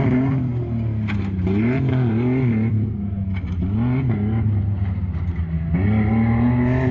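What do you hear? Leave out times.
Modified tuff truck's engine revving hard, its pitch rising and falling over and over.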